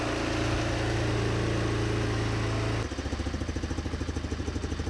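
GY6 150cc single-cylinder four-stroke ATV engine running at a fast idle, which it is set too high for. About three seconds in the sound drops suddenly to a slower idle with an even pulsing beat, as the idle is turned down at the new carburetor.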